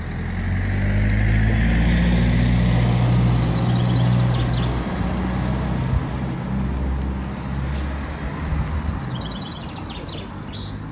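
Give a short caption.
A car driving by slowly on the street.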